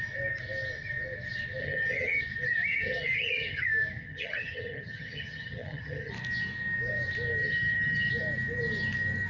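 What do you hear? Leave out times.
Birds chirping in quick clusters over a steady high-pitched drone.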